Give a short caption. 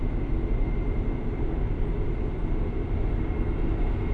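KiHa 183-series diesel railcar's DML30HSI V12 diesel engine working under power in direct drive, heard from inside the car's vestibule, over steady rail and running noise. A whine climbs slowly in pitch as the train gathers speed.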